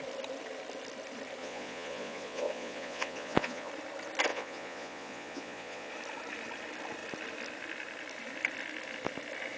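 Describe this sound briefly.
Underwater ambience picked up by a camera while diving over a reef seabed: a steady hiss with a faint, drifting hum, broken by scattered sharp clicks and a few louder knocks.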